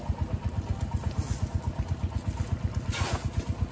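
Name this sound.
engine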